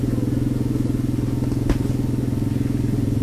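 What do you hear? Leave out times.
A steady low mechanical hum, like a motor running, with a few faint clicks.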